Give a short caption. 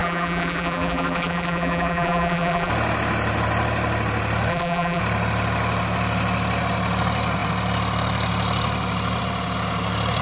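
VST Shakti 9045 DI tractor's diesel engine running steadily under load as it pulls a five-tyne cultivator through the soil.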